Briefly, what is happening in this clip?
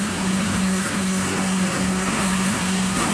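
Diesel engine of a John Deere 6800 tractor running steadily.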